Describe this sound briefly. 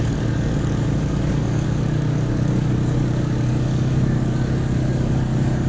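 ATV engine running steadily while riding along a dirt trail, heard from on board the machine, with an even drone and no big changes in revs.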